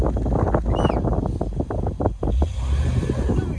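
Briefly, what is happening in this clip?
Wind buffeting the microphone, a heavy low rumble with many irregular crackles and clicks through it.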